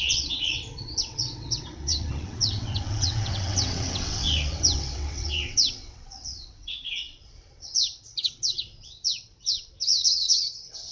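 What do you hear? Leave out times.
Caged white-eye singing.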